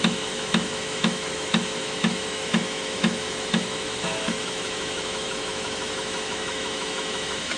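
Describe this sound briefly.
Floppy disk drive formatting a disk.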